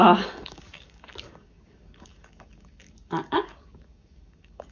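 Pomeranian puppy chewing a small hand-fed treat: faint, irregular mouth clicks and crunches, with two short louder sounds about three and a half seconds in. A spoken word trails off at the very start.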